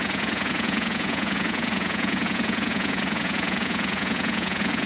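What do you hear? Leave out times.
VKT 2200 tub-type vibratory finishing machine running: a dense, steady rattle and hiss of triangular finishing media churning against each other and against aluminium parts, over a steady low hum.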